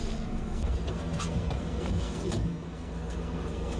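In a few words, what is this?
handling noise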